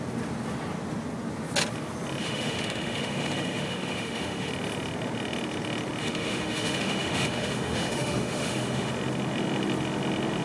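Interior noise of a car driving in city traffic: steady engine hum and road rumble. A sharp click comes about one and a half seconds in, and a thin high whine joins shortly after and runs most of the way.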